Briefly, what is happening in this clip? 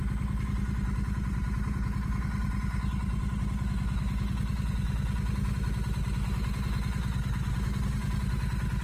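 Triumph Bonneville T100's 900 cc parallel-twin engine idling steadily through short-baffle exhausts.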